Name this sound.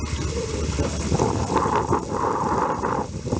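pouring water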